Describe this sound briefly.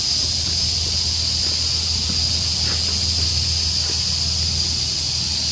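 A steady, high-pitched chorus of insects, sounding as two unbroken bands of pitch, over a faint low rumble.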